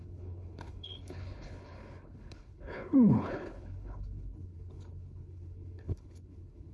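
Trading cards sliding and rustling against each other in the hands as one is pulled off the stack to reveal the next. About three seconds in comes one short vocal sound, falling steeply in pitch, louder than the card handling.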